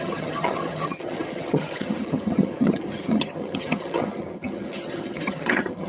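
Small metallic clicks and taps of a screwdriver and pliers working on the cast-iron parts of an old sewing machine being dismantled, scattered and light, the sharpest pair near the end.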